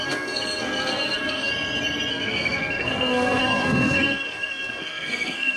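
Amtrak Superliner bilevel passenger cars rolling past, their steel wheels giving off several high, wavering squealing tones over a steady rumble. A louder low rumble swells about three and a half seconds in.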